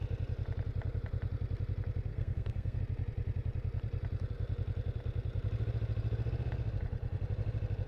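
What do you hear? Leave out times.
Motorcycle engine running at low speed while riding, a steady low pulsing exhaust beat.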